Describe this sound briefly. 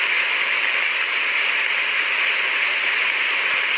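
Steady rain falling: an even, unchanging hiss with little low rumble and no single drops standing out.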